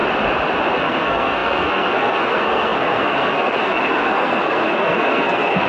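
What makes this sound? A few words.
river rapids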